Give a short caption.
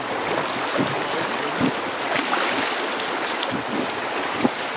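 Flowing river water: a steady rushing hiss of current with scattered small splashes.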